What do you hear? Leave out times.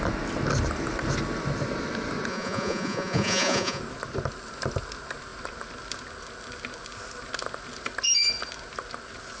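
Scattered small clicks, knocks and rustles from a countertop oven being handled and its door opened.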